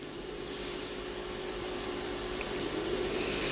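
Steady background hum and hiss with faint low tones, slowly growing louder.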